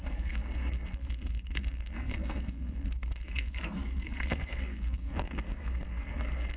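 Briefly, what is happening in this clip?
Cyclocross bike ridden fast over a muddy grass track, heard from a camera on the rider: a steady, heavy rumble of wind on the microphone with tyre noise, and frequent knocks and rattles as the bike hits bumps.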